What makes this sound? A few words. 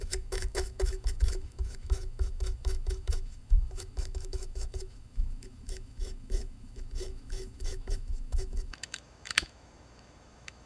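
hobby knife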